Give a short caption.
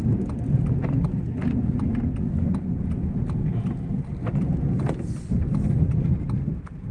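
Ford F-150 pickup with a front snowplow working through a snowy driveway, heard from inside the cab: a low engine rumble that swells as the truck pushes snow, with many clicks and rattles.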